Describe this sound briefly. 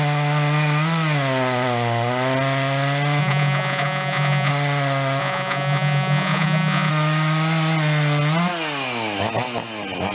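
Big-bore Jonsered chainsaw bucking a log under load, its engine holding a steady high pitch.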